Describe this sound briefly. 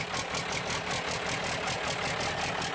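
Twin-turbo 12-valve Cummins 5.9 inline-six diesel in a first-gen Dodge pickup being started to check for leaks after head-stud work. It turns over with a rapid, even chatter.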